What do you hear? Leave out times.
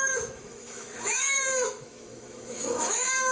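A cat meowing over and over on a television.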